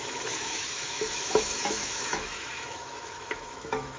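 Tomato and spice masala sizzling as it fries in oil in a stainless steel pot, stirred with a wooden spoon that knocks against the pot about six times. The sizzle eases off near the end.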